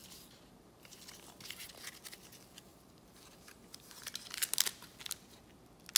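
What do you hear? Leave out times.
Trading cards sliding against each other in gloved hands.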